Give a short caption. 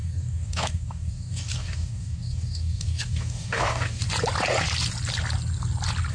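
Hands working in shallow muddy water: scattered small splashes, drips and squelches of mud.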